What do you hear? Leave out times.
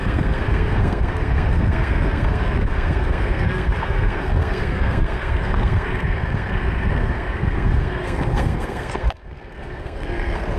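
Steady wind rushing over the microphone of a camera on a mountain bike coasting fast downhill on asphalt, with tyre and road noise underneath.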